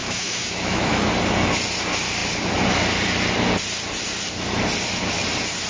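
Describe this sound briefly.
Running timber cross-cut production line: conveyors and machinery making a steady hum.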